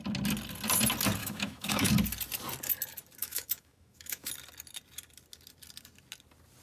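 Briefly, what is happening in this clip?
Keys jangling and a key rattling and clicking in a door lock that is giving trouble.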